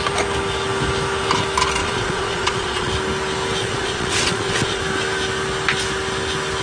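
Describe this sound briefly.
Air blower forcing air into a charcoal forge: a steady hum with an even rush of air, with scattered sharp pops and clicks from the burning coals.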